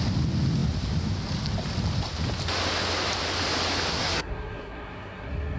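Small waves washing onto a sandy beach, with wind buffeting the camcorder microphone as a low rumble. About four seconds in, the sound cuts off abruptly to quieter wind noise.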